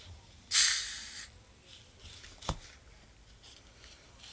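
A short hiss about a second in, fading over half a second, then a single sharp click, as a plastic Sprite Ginger bottle is handled.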